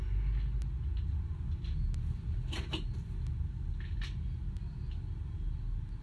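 Scattered light clicks and taps of small screws being handled and set into the plastic base of a Braun citrus juicer, a few sharp ticks about two and a half seconds in, over a steady low rumble.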